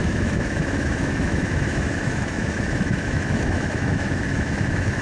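Motorcycle being ridden at a steady pace: the engine runs under steady wind and road noise, with a thin, steady whine above it.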